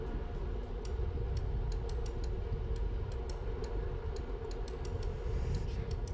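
Wind buffeting the microphone of a camera on a moving bicycle, a loud steady rumble with a constant hum and irregular light ticks.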